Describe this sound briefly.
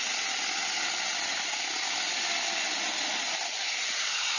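Electric angle grinder driving a chainsaw bar-and-chain attachment, starting up abruptly and running at full speed while the chain cuts through small logs.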